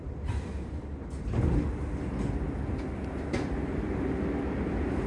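New York City subway shuttle car's doors sliding open with a short hiss, then the steady low rumble and hum of the underground station platform.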